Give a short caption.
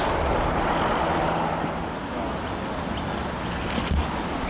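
Wind rushing and buffeting over the microphone, a steady rumbling noise.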